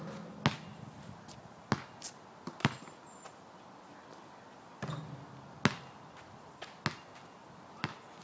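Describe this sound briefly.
A basketball bouncing on asphalt.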